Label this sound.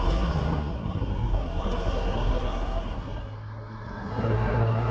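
bus engine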